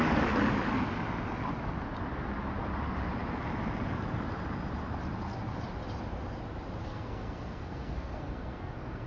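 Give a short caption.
City street traffic.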